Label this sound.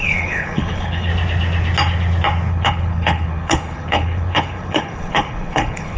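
axe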